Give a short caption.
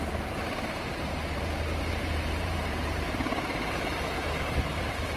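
Sikorsky Seahawk-type naval helicopter flying low overhead with a steady rotor and turbine drone.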